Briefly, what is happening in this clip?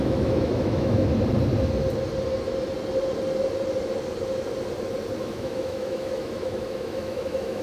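Ryko SoftGloss Maxx 5 car wash machinery running, heard from inside a closed vehicle cab: a steady motor whine over a low rumble.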